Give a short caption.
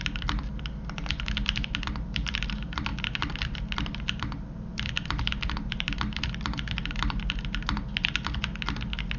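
Continuous typing on a Mode65 custom mechanical keyboard with a copper plate, linear Creamsicle switches (Tangerine housings, Cream stems) and DSA-profile keycaps. A dense run of key clacks, broken by short pauses a few times.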